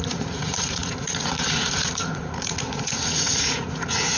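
Paper wrapper around a burger crinkling and rustling as it is handled, a run of irregular crackles.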